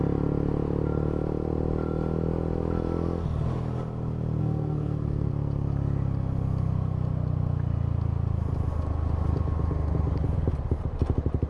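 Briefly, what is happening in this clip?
Suzuki GSX-S125's single-cylinder four-stroke engine running in city traffic, its pitch climbing as it pulls and dropping sharply at each gear change, several times over.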